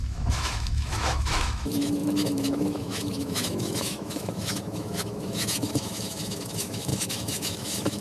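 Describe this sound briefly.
Stiff broom bristles scrubbing thick fibered foundation coating onto a concrete block wall, in repeated scraping strokes; the coating is extremely hard to spread.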